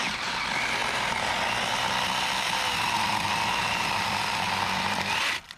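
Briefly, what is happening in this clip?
Saker mini cordless electric chainsaw (20 V, 4-inch bar) running steadily under load as its chain cuts through a tree trunk thicker than the bar.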